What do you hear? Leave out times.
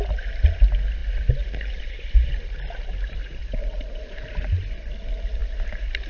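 Muffled underwater sound picked up by a GoPro inside its sealed waterproof case: a steady deep rumble of moving water with irregular dull thumps and knocks.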